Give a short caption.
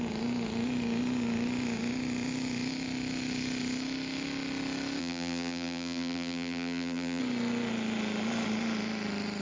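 Turbocharged pro street diesel pickup engine at full throttle, pulling a weighted sled.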